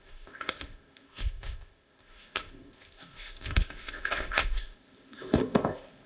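Rustling of disposable plastic gloves with irregular clicks and scrapes of hands handling a laptop's plastic bottom case around the battery.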